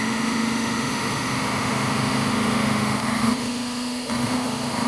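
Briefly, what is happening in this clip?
Electric hand mixer running steadily with a high motor whine, its beaters whipping egg whites into a stiff foam in a stainless steel bowl.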